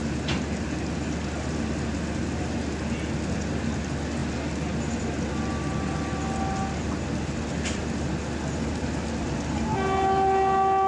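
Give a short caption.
An approaching Indian Railways electric locomotive sounds its horn.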